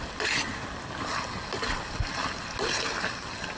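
Metal ladle stirring chicken fry in an iron kadai: a handful of faint, scattered clicks and scrapes of metal on metal.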